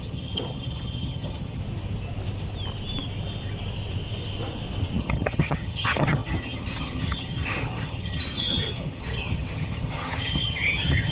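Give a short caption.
Steady high-pitched chorus of crickets or other insects in tropical forest.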